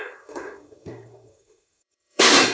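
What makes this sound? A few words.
balloon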